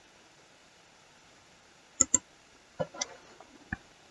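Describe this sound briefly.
Computer mouse button clicks over near silence.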